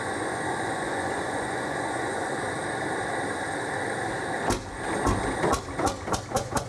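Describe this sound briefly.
Propane burner running steadily as it heats the hot-bulb head of a Lanz Bulldog's single-cylinder two-stroke engine.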